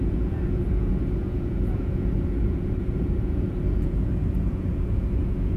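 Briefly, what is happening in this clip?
Steady low drone of a Boeing 737-700 heard from inside the passenger cabin: engine and airflow noise with a constant hum tone, unchanging throughout.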